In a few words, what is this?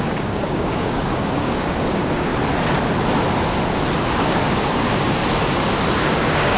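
ocean waves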